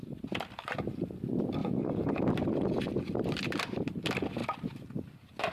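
Tiles being knocked and worked out of their moulds: a rapid, irregular run of knocks, cracks and scrapes, densest and loudest in the middle.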